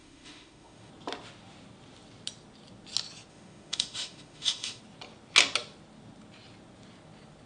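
Sliding bevel gauge, steel blade on a wooden stock, being handled and laid against a plywood board: a scatter of light clicks and taps, about a dozen, the loudest about two-thirds of the way through.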